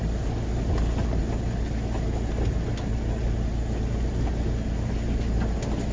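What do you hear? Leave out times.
Land Rover Freelander's engine running steadily at low speed, heard from inside the cab as it crawls over a rocky off-road track, with a few short knocks along the way.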